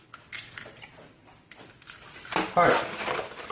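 Eggs being cracked by hand into a plastic measuring pitcher: a series of faint cracks and taps of shell.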